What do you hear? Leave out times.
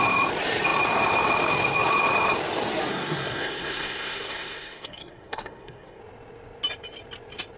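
Metal lathe turning a large steel disc.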